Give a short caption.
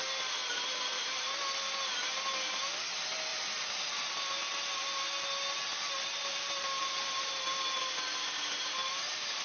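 Dnipro-M DSE-24DS corded electric chainsaw with a 40 cm bar running under load as it rips lengthwise through a walnut log in a frame sawmill.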